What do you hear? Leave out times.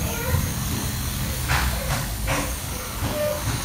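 A toddler's short, high-pitched squeals and babbling sounds, a few of them spread through the clip, over a low rumble of handling noise.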